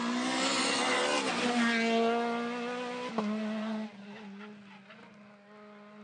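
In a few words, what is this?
rally car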